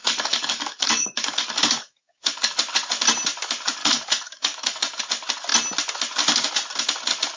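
Rapid, even clicking, about ten clicks a second, in runs. It breaks off briefly about one and a half seconds in, with a shorter dip near the middle. A faint high ding sounds three times.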